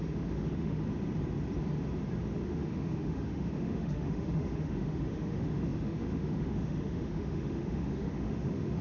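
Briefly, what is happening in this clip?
Steady jet airliner cabin noise heard from a window seat during the climb after takeoff: the drone of the engines and the airflow, strongest in the low range, with a faint steady whine over it.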